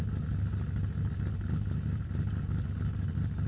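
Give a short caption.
Dodge 318 LA small-block V8 idling through its exhaust after a cold start, still warming up, heard from behind the tailpipes.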